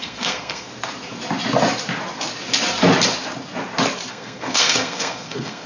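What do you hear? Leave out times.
A kitten pawing and scratching in granular cat litter inside a plastic litter box: irregular gritty scrapes and rustles.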